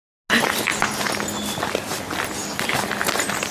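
Footsteps walking on a dirt-and-gravel trail, with a few sharp knocks just after the sound begins, about half a second in.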